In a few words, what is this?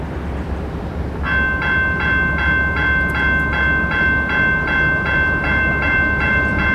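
train horn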